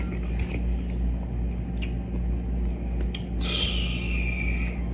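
A person chewing a mouthful of creamy pasta, with small clicks of a metal fork against the plate. A louder hissing sound about three and a half seconds in lasts over a second and drifts slightly lower. A steady low hum runs underneath.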